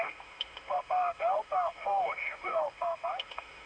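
A distant amateur station's voice received on 10-metre single-sideband through the Elecraft KX3 transceiver's speaker: thin, narrow-band speech in short phrases, the station PD4SAM calling in.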